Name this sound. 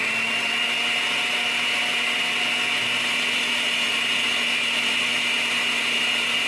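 blender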